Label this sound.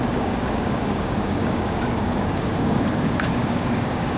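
engine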